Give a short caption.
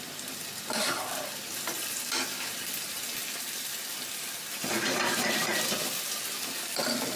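Metal spoon clinking and scraping against an aluminium saucepan at irregular moments as boiled chicken gizzards are scooped out and tipped into a frying pan of tomato sauce, which sizzles steadily underneath.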